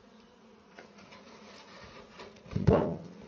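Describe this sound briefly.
Honeybees buzzing in a steady hum around an open hive.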